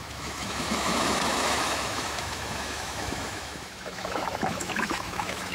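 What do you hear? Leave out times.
Canoe paddling on calm water.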